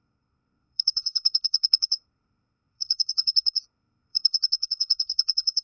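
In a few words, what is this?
cricket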